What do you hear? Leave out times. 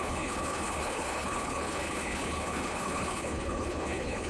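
ShaktiFarm paddy thresher running under load as paddy is fed in, its drum and fans driven by a Sonalika DI 42 RX tractor: a steady, loud mechanical drone with a steady whine running through it.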